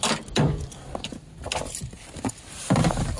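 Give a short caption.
Pickup truck door being opened and the driver climbing into the cab.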